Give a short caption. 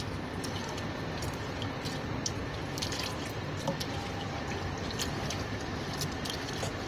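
Wet compost slurry in a plastic drum giving scattered small drips and pops over a steady low hiss.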